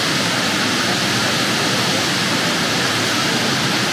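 Whitewater of the Josephine Falls creek rushing around large boulders: a steady, even rush of fast-flowing water.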